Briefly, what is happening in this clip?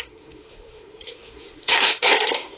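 Hand ratchet clicking in rapid runs while bolts on a Yamaha PW80's engine side cover are worked loose, with single metallic clinks of tools between the runs.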